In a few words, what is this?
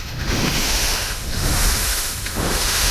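skis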